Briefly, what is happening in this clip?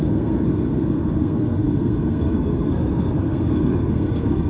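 Steady low roar inside the cabin of a Boeing 737-800 in its climb: the CFM56-7B engines and the rush of air over the fuselage, with a faint, steady high whine.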